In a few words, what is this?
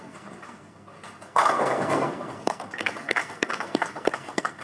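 bowling pins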